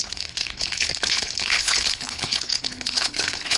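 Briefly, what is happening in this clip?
Foil wrapper of a Pokémon trading card booster pack crinkling and rustling in the hands as the pack is opened, with many small crackles.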